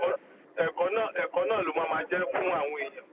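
Speech only: a man talking, his voice thin and cut off in the highs as over a phone line.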